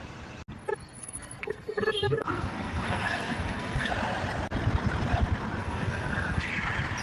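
Road and engine noise inside a car moving at highway speed: a steady low rumble with hiss. The sound drops out briefly twice.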